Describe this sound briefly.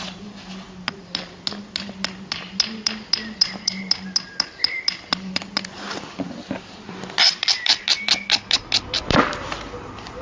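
Flint being knapped: two heavy blows on the stone early on.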